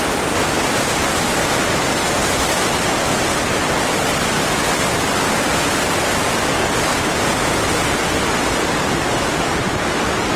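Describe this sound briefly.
Heavy ocean surf breaking and washing over coastal rocks.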